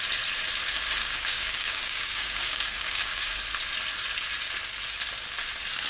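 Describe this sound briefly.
Chicken leg quarters sizzling steadily in hot oil in a nonstick frying pan.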